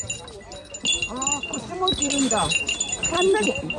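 Small bear bells jingling with high, tinkling rings that come and go from about a second in, with people's voices mixed in.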